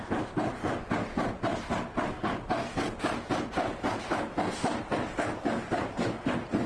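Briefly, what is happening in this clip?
China Railways JS class steam locomotive working hard under load.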